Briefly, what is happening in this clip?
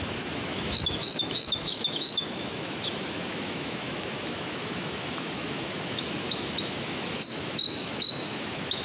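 Small birds chirping in quick runs of three to five short high notes, repeated throughout, over a steady hiss of outdoor ambience.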